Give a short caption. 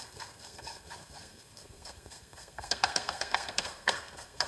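Body filler and hardener being mixed on a metal mixing board: a spreader scraping and smearing the filler across the sheet in many short, uneven strokes.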